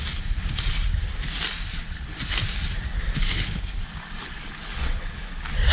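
Hand saw cutting firewood in slow strokes, a rasp about once a second, over the low steady rumble of an idling car engine. The sawing stops about three and a half seconds in.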